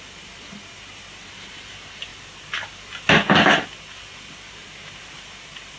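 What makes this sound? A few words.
knocks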